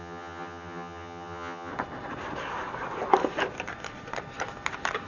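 Paper and cardboard packaging being handled: a soft rustle of a paper insert begins about two seconds in, followed by a run of light clicks and taps as the box parts are moved.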